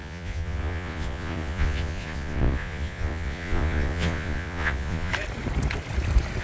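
Wind buffeting the microphone as a fluctuating low rumble, with a few faint sharp clicks scattered through it.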